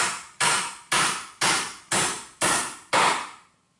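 Hammer driving galvanized, ridged box nails into a 2x4 of salvaged lumber, in steady blows about two a second. Seven strikes, each dying away quickly, then the hammering stops shortly before the end.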